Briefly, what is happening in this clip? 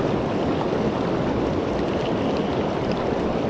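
Shallow river water rushing steadily over rocks and riffles.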